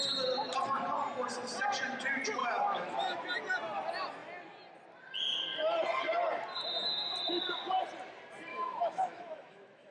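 Voices of coaches and spectators calling out in a large arena, with a few short high squeaks and sharp clicks during wrestling on the mat.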